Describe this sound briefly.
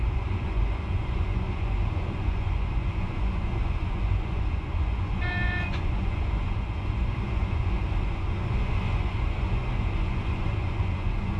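NS VIRM double-deck electric train in motion, heard inside the driver's cab: a steady low rumble of wheels on rail and running gear.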